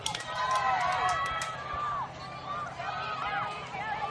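Distant overlapping shouts and calls from ultimate frisbee players and the sideline across an open field, with a few sharp claps in the first second and a half.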